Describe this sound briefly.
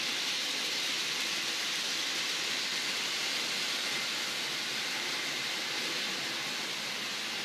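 HO-scale model train, an electric locomotive hauling passenger coaches, running along the track: a steady rolling hiss of small metal wheels on the rails, with a faint high steady tone over it.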